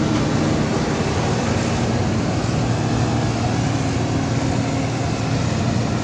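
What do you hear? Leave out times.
Hitachi hydraulic excavator's diesel engine running steadily as the crawler moves across mud.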